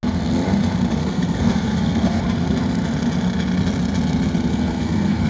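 Engines of several off-road race buggies idling together on the start grid, a loud, steady low drone.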